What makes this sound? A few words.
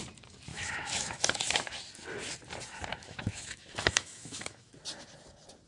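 rustling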